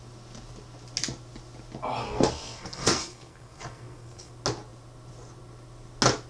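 A few scattered light clicks and taps, about six spread irregularly over several seconds, over a steady low hum.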